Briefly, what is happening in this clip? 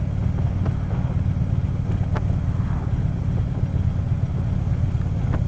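Harley-Davidson V-twin touring motorcycle running steadily at cruising speed, a low engine rumble under wind rush on a helmet microphone, with three brief clicks.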